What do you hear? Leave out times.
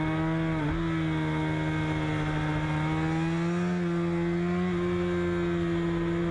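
Honda RC213V MotoGP bike's V4 engine heard from an onboard camera at racing speed.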